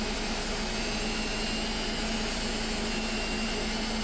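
EXO-clone rotary tattoo machine running with a steady motor buzz while its power supply is turned up to about 10 volts.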